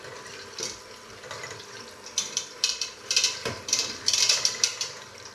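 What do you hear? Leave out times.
Electric hand mixer running steadily with its beaters whisking a thin liquid mixture in a stainless steel pot: a constant motor hum and liquid swishing, with the beaters clattering against the pot's metal side at irregular moments.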